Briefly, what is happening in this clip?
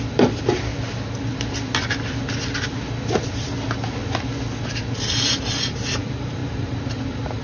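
Hands handling paper and cardboard craft materials on a work table: soft rubbing and rustling.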